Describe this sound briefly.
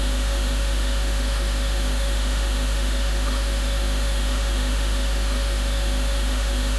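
Steady low electrical mains hum with many evenly spaced overtones, picked up on the recording's audio line.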